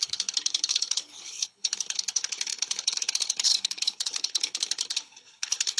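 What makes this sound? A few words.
toy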